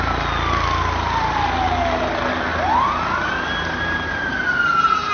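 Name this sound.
siren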